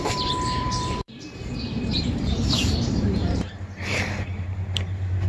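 A steady high-pitched beep lasting about a second that cuts off abruptly, followed by quiet outdoor background with a few faint bird chirps. About halfway through, a low steady hum comes in.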